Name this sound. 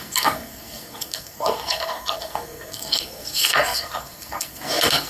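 popsicle sticks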